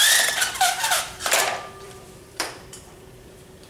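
Pull-down projection screen rolling up into its housing: a rattling whir for about a second and a half, then two knocks a second or so apart as it settles.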